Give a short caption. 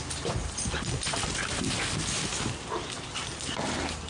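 Puppies at play: a few short dog vocalizations among scuffling and rustling in dry leaf litter.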